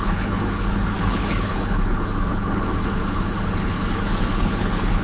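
Steady low mechanical hum, with a few faint small clicks over it.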